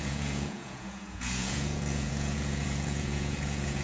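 Tractor's diesel engine running hard and steady under heavy load as it hauls a loaded trailer, with a short dip in level about a second in.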